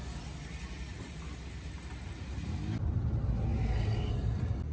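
Motor vehicles driving on a road: a steady rumble of engines and tyres. An engine revs up about two and a half seconds in, and the low rumble grows louder.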